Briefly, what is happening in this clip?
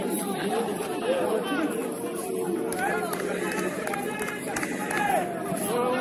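Football players and onlookers shouting and calling to each other, several voices overlapping.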